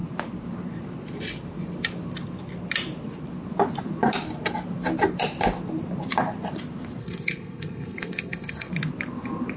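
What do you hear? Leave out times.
Hands working a cord through a 3D-printed plastic trigger guard and tying a knot: scattered soft clicks and taps of the plastic part and rubbing of the cord, in irregular clusters.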